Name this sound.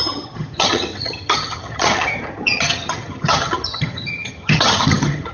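badminton racket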